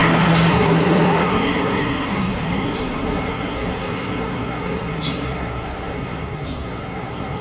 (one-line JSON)
{"title": "Wenchang Rd., Taitung City - Birds singing", "date": "2014-09-08 06:40:00", "description": "Birds singing, Traffic Sound, Morning streets\nZoom H2n MS+XY", "latitude": "22.79", "longitude": "121.13", "altitude": "44", "timezone": "Asia/Taipei"}